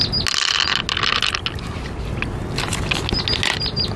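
Pearls dropped by hand into an open giant mussel shell, clicking and clattering against the shell and each other in a quick cluster about half a second in. A second run of clicks comes near the end as the shell full of pearls is handled.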